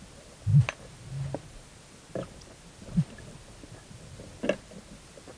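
A handful of dull knocks and sharp clicks heard underwater: handling noise of a speargun and the camera mounted on it. The loudest is a dull thump about half a second in.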